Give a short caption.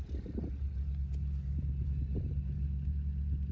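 An engine running steadily with a loud, low hum.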